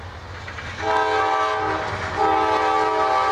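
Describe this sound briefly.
Norfolk Southern freight train led by three GE diesel locomotives, the engine rumble growing louder as it approaches.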